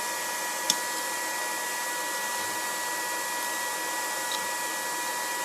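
Electric blower fan running steadily with a constant whine, with a faint click about a second in.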